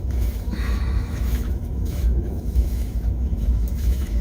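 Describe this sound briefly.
Rustling and scraping of straps and netting as a car-seat net pocket organizer is fitted around a front seat and its headrest, over a low steady rumble.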